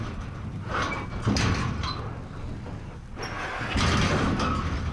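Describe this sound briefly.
Steel livestock trailer rattling and banging with repeated clanks and thuds as a heavy bull inside shoves against its wall, over a constant low rumble.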